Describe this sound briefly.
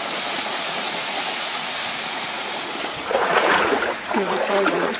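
A stream running steadily, with scattered knocks and rustles on top.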